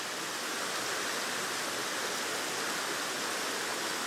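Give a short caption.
Shallow river running fast over rocks in a broken riffle.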